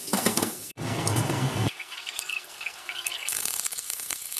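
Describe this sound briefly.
Food sizzling as it fries in hot oil in a steel wok, in short spliced clips.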